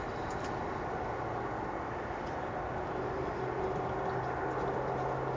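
Steady rumble of a distant passing vehicle, with a low hum that grows stronger about three seconds in.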